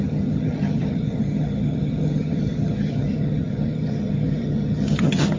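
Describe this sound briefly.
Steady low mechanical hum in a small room, like a running fan or motor.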